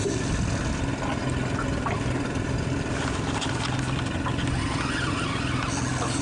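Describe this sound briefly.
Boat engine running steadily at low revs, with scattered small clicks and knocks over it.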